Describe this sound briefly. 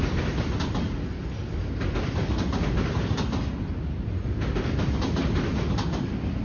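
Freight train of autorack cars rolling across a steel girder bridge.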